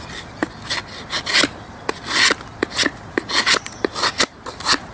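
Knife blade shaving a wooden fireboard smooth, a quick, irregular run of short scraping strokes, several a second.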